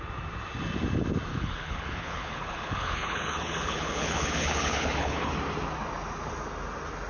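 Strong wind rushing and gusting, with a burst of buffeting on the microphone about a second in, over a steady low hum.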